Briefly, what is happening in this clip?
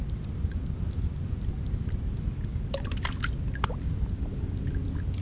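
Low, steady sloshing of lake water at the angler's position.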